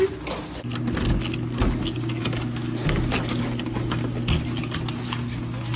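Keys jingling and a door lock and handle clicking as a wooden door is unlocked and opened, with scattered sharp clicks and rattles. A steady low hum runs underneath from about half a second in.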